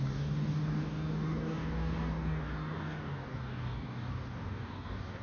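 A motor vehicle's engine humming at a steady low pitch, fading out about four and a half seconds in, over steady outdoor background noise.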